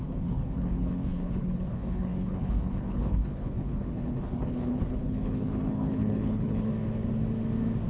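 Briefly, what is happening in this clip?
Car engine heard from inside the cabin at speed on a race track.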